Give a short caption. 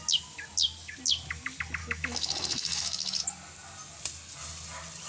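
Backyard birds chirping: three quick downward-sweeping whistles.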